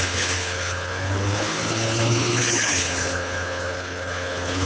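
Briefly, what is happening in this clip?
Backpack petrol brush cutter running as it cuts tall grass.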